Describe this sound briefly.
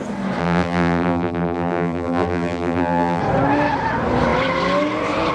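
Race car engines revving hard at full throttle, their pitch rising and falling repeatedly as the cars accelerate, shift and pass, with tires skidding and squealing as cars slide through the turns.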